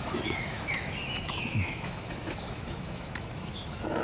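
Birds chirping in short gliding calls over a steady outdoor background, with scattered sharp clicks. Near the end comes a brief slurp as a grilled mussel is sucked from its shell.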